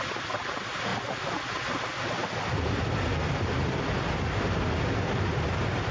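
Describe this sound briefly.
Steady rush of wind and water.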